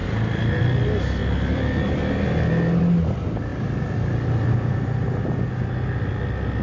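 Small auto rickshaw engine running steadily while riding along a wet, flooded road.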